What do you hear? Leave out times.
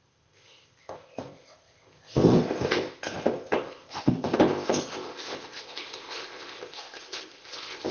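Cardboard packaging being handled: irregular rustling and scraping of the box, with a few sharp knocks, as a cordless chainsaw is lifted out of its box and set down on a wooden workbench.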